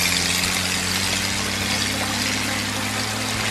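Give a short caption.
A vehicle engine running steadily, with water rushing and splashing over it, as an SUV drives through a shallow stream.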